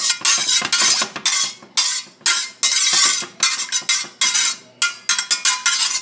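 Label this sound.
spatula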